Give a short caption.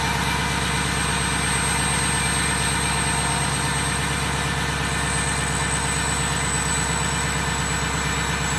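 Ford 6.0 Powerstroke V8 turbo-diesel idling steadily at the exhaust tip while it warms up after a cold start, with a thin steady high-pitched whine over it.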